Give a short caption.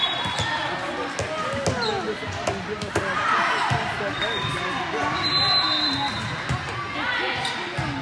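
Volleyball play in a large, echoing gym: ball hits and bounces come through again and again over players' calls and the chatter of people around the courts.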